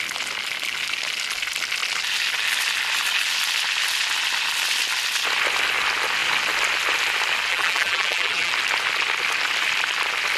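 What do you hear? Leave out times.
Whole ducks deep-frying in a wok of hot oil, the oil sizzling and crackling with a dense patter of pops.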